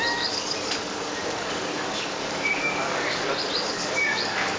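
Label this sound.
kitten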